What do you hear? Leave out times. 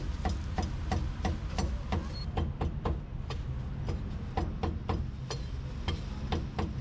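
Heavy meat cleaver chopping roast meat on a thick round wooden chopping block: quick runs of sharp knocks with short pauses between, over a steady low rumble.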